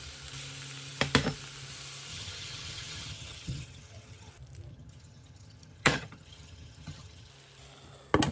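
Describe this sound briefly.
Broccoli frying in oil in a pan.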